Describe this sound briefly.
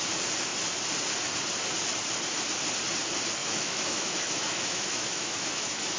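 Steady rushing factory-floor noise of a lighter assembly workshop, with no distinct rhythm or tone.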